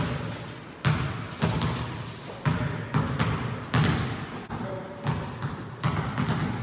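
Basketball being dribbled on an indoor court floor, giving sharp bounces at an uneven pace of roughly one a second, each fading out slowly in the hall.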